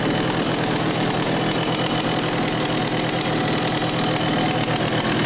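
A 2012 Suzuki RM85's 85cc two-stroke single, fitted with a full Pro Circuit exhaust pipe, running steadily at idle, with a fast even crackle.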